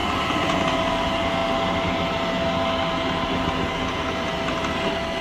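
iRobot Roomba robot vacuum running as it drives across carpet, a steady motor whine with a couple of held tones, easing off slightly near the end.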